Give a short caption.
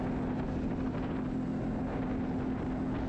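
Sea-Doo personal watercraft engine running steadily under way, holding an even pitch throughout.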